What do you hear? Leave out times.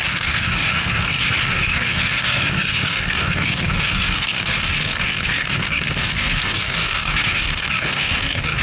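Cruiser motorcycle riding at a steady road speed: a constant rush of wind over the microphone, with the engine's low rumble running underneath.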